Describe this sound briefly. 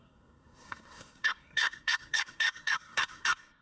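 Wild turkey gobbler gobbling.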